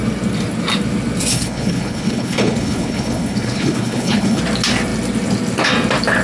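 Onions and garlic frying in oil in a pan make a steady low sizzle. Over it come a few short, sharp clicks and knocks as seasoning jars and a spatula are handled, the loudest near the end.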